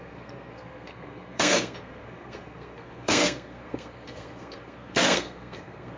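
WE M92 Beretta full-metal gas blowback airsoft pistol firing three single semi-automatic shots, a little under two seconds apart, each a sharp crack with the slide cycling.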